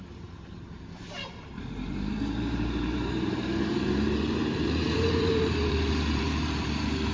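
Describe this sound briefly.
Diesel engine of a Mack LE rear-loader garbage truck pulling away.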